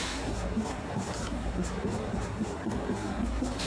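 Marker pen writing on a whiteboard: a run of short, irregular taps and scrapes as the tip forms letters, over a low steady room hum.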